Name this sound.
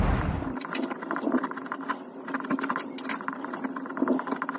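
pen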